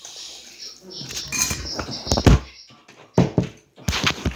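Several sharp knocks and clattering with rubbing noise close to the microphone, as things are handled right by it; the loudest knock comes about two and a half seconds in, then a quick cluster of knocks near the end.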